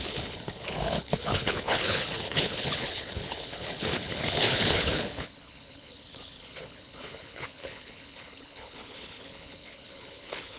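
Rustling and crinkling handling sounds with many small cracks for about five seconds, then an abrupt drop to a quiet outdoor background with a high, steady insect trill pulsing on and off.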